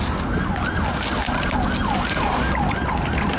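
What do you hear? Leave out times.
Cats chewing raw meat, with scattered sharp clicks. Under it a siren wails, rising and falling in pitch.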